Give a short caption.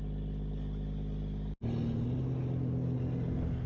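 Boat engines running steadily under way, a low drone with rushing water and wind, heard across several cuts.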